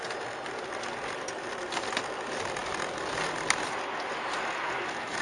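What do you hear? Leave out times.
Steady road and engine noise inside a moving car.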